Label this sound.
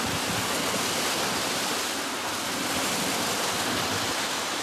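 sea waves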